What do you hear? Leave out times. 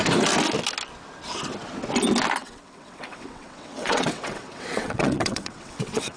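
Wooden clock cases being handled.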